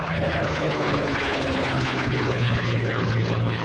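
Propeller aircraft engine running steadily, cutting in abruptly.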